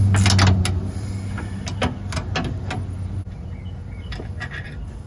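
Scattered metal clicks and taps from hand tools, a small socket ratchet among them, working on a fuel filter's hose clamps and mount, about six sharp clicks in the first three seconds. A steady low hum sits under them and fades after the first second.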